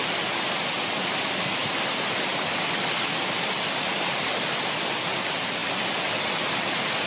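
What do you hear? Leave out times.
Ariake Falls, a waterfall, pouring: a steady, even rush of falling water that does not change.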